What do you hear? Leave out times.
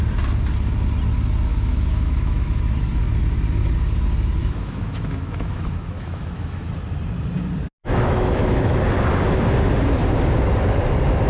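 Motorcycle engine and wind rush heard from the rider's own bike while riding, a steady low rumble and hiss.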